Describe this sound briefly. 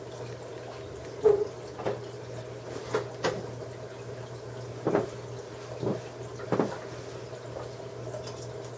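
Aquarium filter running: a steady low hum with water trickling, broken by scattered light knocks and clicks.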